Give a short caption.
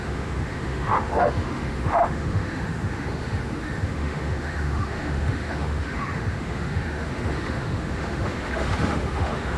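Small waves lapping against shore stones under a low steady hum.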